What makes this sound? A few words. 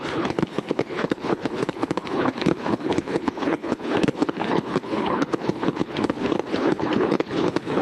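fireworks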